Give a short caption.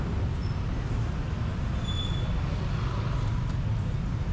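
Steady road traffic noise from cars and motorbikes passing on a busy multi-lane city road, with a constant low rumble.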